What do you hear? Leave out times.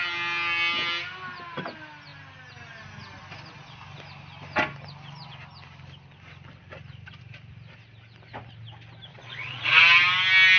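Homemade table circular saw cutting jackfruit wood.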